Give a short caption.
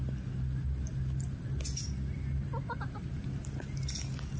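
A few short, low animal calls over a steady low hum and a steady high-pitched drone.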